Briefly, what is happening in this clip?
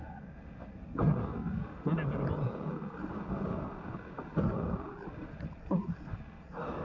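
A person crawling and pushing himself with his arms across a dirt cave floor: scraping and shuffling of body, gloves and knee pads on the dirt, with low grunts and breathing from the effort coming and going.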